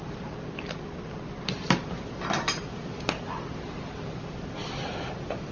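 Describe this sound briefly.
Highlighter tips drawing short strokes across planner paper, a faint scratching, with several sharp clicks of highlighter caps coming off and going on and markers being set down on a hard tabletop.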